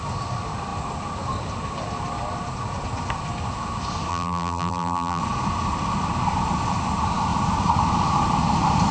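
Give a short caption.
A diesel-electric locomotive, a GE CC 206, hauls a passenger express through the station without stopping.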